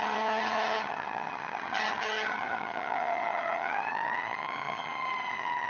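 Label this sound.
fire truck siren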